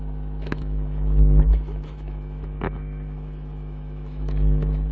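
Steady low electrical hum from the recording setup, with a few sharp mouse clicks as wall points are placed on screen. Two low rumbles, one about one and a half seconds in and one near the end.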